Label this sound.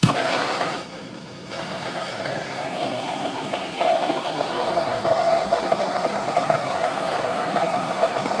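blowtorch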